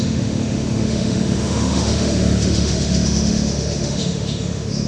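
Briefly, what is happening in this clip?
A motor vehicle engine running steadily in the background as a low hum, with birds chirping over it.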